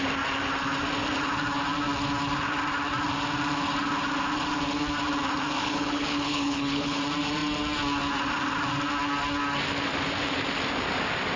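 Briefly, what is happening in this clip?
A TBS Discovery quadcopter's motors and propellers whining steadily in flight, heard from its onboard camera over a steady rush of wind noise.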